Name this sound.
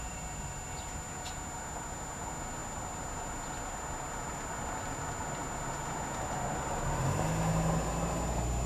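mechanical hum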